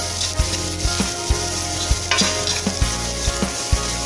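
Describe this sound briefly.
Chopped garlic and onions sizzling in oil in an aluminium wok, with a metal ladle scraping and tapping the pan as they are stirred.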